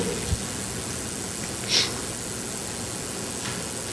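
A pause in a preacher's amplified speech: steady low room noise through the microphone, with a faint knock about half a second in and a short breath at the microphone about two seconds in.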